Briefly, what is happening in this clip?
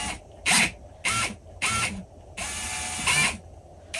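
Cordless drill boring a small pilot hole into a wooden rifle stock, run in stop-start bursts.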